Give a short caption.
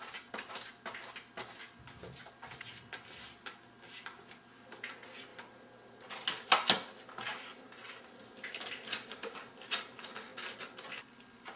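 Cardboard box crackling and tapping irregularly as a cat bites and rubs its head against a loose flap.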